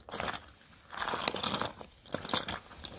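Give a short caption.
Packing tape on a cardboard shipping box being slit and torn open: irregular scraping and ripping strokes with short pauses between them.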